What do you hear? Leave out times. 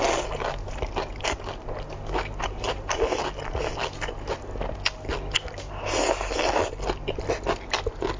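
Close-up eating sounds: crunching and chewing of shredded cucumber and carrot with wide clear noodles in sauce, a rapid run of wet clicks and crunches, with several louder noisy slurps of noodles spread through. A steady low hum sits underneath.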